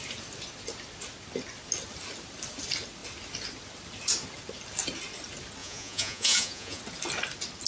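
Close-up chewing of an apple fritter: faint wet mouth clicks, with two sharper, louder clicks in the last two seconds.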